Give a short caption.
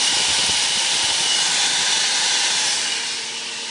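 Dyson DC16 handheld vacuum motor and fan running at high speed off a bench power supply at 10 volts, a loud steady whine with rushing air, drawing almost 8 amps.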